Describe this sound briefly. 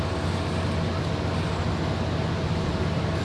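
Steady background noise with no speech: an even hiss with a low electrical hum and a faint steady higher tone, the room tone and sound-system noise of the talk recording.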